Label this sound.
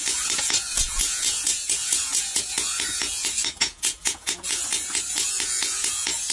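hammer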